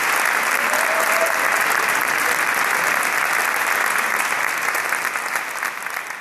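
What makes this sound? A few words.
applause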